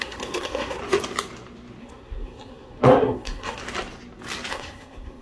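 Plastic zipper bag crinkling and rustling as a thick blended marinade is poured into it, then one sharp knock a little over halfway through as the blender jar is set down on the tiled counter, followed by more bag rustling.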